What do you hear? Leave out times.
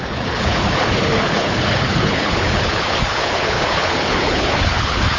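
Artificial rock waterfall pouring into a lagoon.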